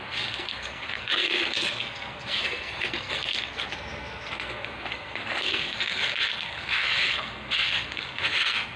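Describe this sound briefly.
Hands working gritty potting mix of coarse mountain sand, burnt rice husk and compost in a pot around an adenium caudex, crunching and scraping in a series of short bursts.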